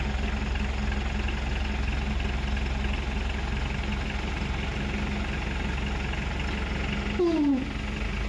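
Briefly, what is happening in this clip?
Diesel engine of an Escorts F15 pick-and-carry crane running steadily with a low hum while the crane holds a steel rafter.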